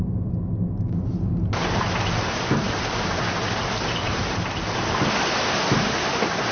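A car's engine and road noise hum steadily for about two seconds, then give way abruptly to a hailstorm: a loud, dense hiss of hail and rain pelting down, with scattered small impacts.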